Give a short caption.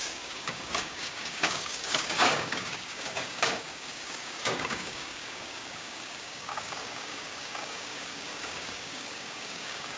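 Steady hiss of background noise with scattered sharp knocks and clatter.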